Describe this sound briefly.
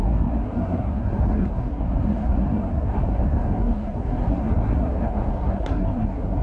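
Passenger train running at speed, heard from inside the carriage: a steady rumble of wheels on the rails.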